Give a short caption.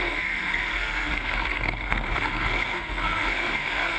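Dirt late model race car's V8 engine running hard, loud from inside the cockpit.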